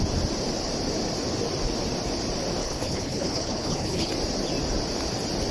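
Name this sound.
wind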